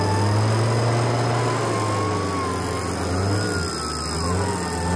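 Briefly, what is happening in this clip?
Off-road 4x4 running steadily under a whine that slowly wavers up and down in pitch.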